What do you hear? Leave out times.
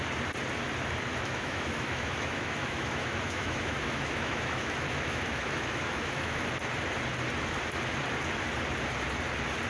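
Steady rain falling and pattering on surfaces, with a few sharper drops standing out now and then.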